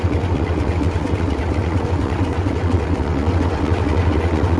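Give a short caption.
Diesel locomotive engine running with a steady low throb as it hauls a passenger train slowly along the platform.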